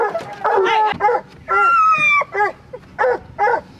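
Hunting hounds barking and bawling as they are turned loose on a bear's track: a quick run of overlapping barks, one long falling bawl about two seconds in, then single barks about every half second.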